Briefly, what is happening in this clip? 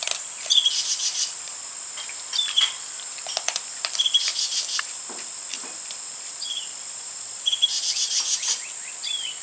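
Outdoor ambience: a steady high insect drone.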